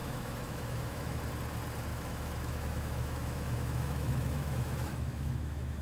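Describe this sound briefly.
Steady low engine hum with an even hiss above it.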